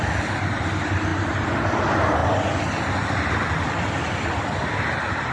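A motor vehicle's engine running steadily: a low hum under a constant rush of noise, swelling slightly about two and a half seconds in.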